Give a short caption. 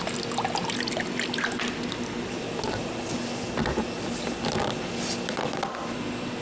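A thin stream of milky liquid pouring into a plastic tub, with fine splashing and crackling of bubbles.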